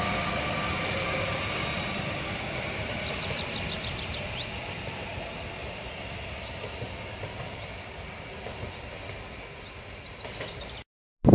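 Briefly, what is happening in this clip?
Two coupled Z 23500 / Z 24500 double-deck electric multiple units pulling away: the electric traction motors whine in several tones that rise slowly in pitch as the train gathers speed, over the rumble of wheels on rail.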